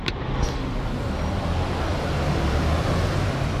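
Street traffic: a motor vehicle passing close by, a loud rush of engine and tyre noise that builds over the first couple of seconds and holds.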